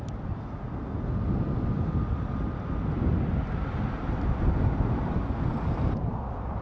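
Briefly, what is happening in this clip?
Motorhomes and camper vans driving past on a country road, their engine and tyre noise swelling as each one approaches and passes. The sound shifts abruptly a few times between passes.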